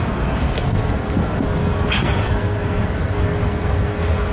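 Wind rumbling on the microphone, with a few light clicks about two seconds in. A faint steady hum comes in about two seconds in and lasts to the end.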